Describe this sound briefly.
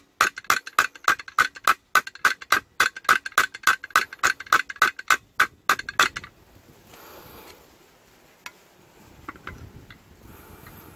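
Hammer rapidly striking a steel punch held against a knife blade in a vise, stamping a row of small marks along the steel.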